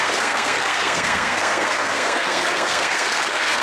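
An audience applauding: many hands clapping at a steady level.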